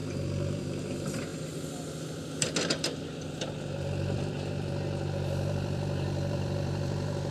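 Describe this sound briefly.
JCB backhoe loader's diesel engine running steadily at working revs.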